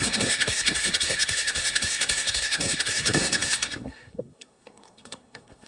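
2009 KTM 450 SX quad's electric starter cranking the single-cylinder engine with the choke on for about four seconds, without it firing because the fuel tap is shut. The cranking stops abruptly, followed by a few faint clicks.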